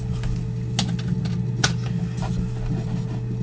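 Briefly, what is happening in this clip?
Typing on a computer keyboard: irregular key clicks, a few louder than the rest, over a steady low electrical hum.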